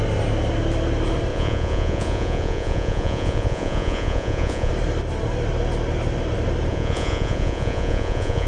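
Motorcycle engine running at low speed, a steady low drone with faint scattered clicks over it.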